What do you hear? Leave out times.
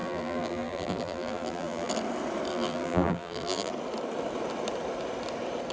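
Skateboard wheels rolling over street asphalt: a steady rumble, broken by a couple of sharp knocks.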